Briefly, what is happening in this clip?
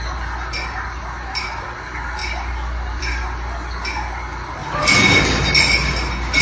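Light metallic clinks, irregular, from the wire cage and its hanging metal ladder being jostled as marmosets climb on them.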